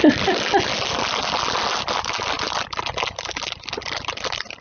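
Crinkly iridescent plastic packing material being rustled and crumpled in the hands: a dense crackling rustle that turns choppier after about two seconds.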